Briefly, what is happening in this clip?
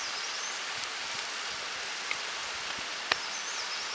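Steady outdoor hiss with a bird chirping faintly and high several times.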